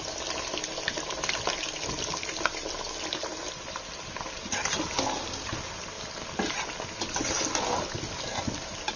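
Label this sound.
frying oil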